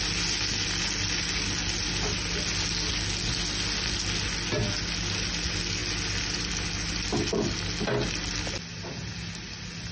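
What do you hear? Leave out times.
Sliced onions, shallots and garlic sizzling in butter in a nonstick pan, with a utensil clicking and scraping against the pan as they are stirred.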